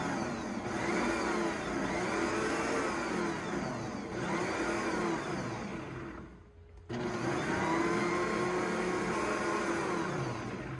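Bosch stand mixer's motor running with the dough hook turning through flour and liquid, the first mixing of a bread dough. It runs in two goes with a short stop about six seconds in, its whine rising and falling in pitch.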